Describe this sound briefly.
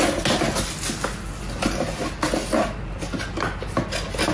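Rustling and light clacking of a cardboard gift box and stacked small plastic plant pots being handled and unpacked.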